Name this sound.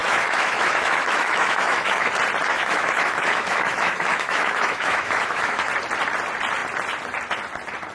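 applause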